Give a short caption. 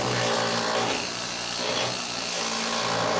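Harbor Freight pneumatic needle scaler hammering heavy undercoating off a car's steel underbody.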